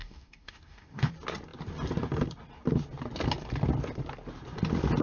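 Hands handling small plastic cosmetic items and their packaging on a tabletop: a few sharp knocks with rustling between them, stopping abruptly near the end.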